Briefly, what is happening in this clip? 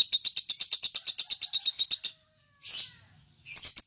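Lovebird giving a long ngekek: a loud, very rapid, high-pitched chattering trill that runs on almost without a break.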